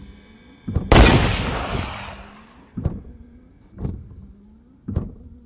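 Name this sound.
gunshot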